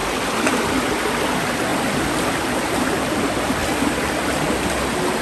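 Shallow river water rushing steadily over rocks and between boulders. A single sharp click sounds about half a second in.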